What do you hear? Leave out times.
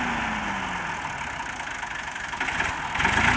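Massey Ferguson tractor's diesel engine revving up and down in short blips.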